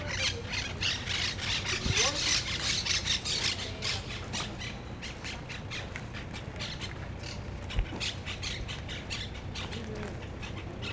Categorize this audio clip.
Soundscapes > Urban